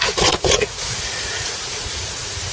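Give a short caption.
Small metallic clicks and taps of needle-nose pliers and a guitar string being worked into a Floyd Rose tremolo saddle.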